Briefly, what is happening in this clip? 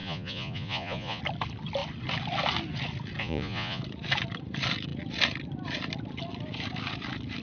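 Stainless-steel beach sand scoop lifted out of shallow seawater and shaken: water sloshing and draining out through its holes, with pebbles and shells clicking and rattling against the metal.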